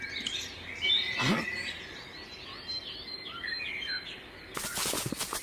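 Forest ambience of small birds chirping, with a single whooshing glide about one and a half seconds in and a fast run of clicks over the last second and a half.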